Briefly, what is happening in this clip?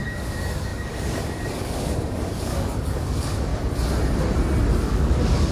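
Freight train boxcars rolling through a grade crossing: a steady rumble of steel wheels on rail that grows louder.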